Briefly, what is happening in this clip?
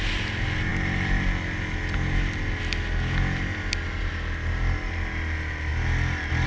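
Yamaha Grizzly ATV fitted with rubber tracks running steadily through snow: a low engine drone with a steady high whine on top and scattered clicks and knocks.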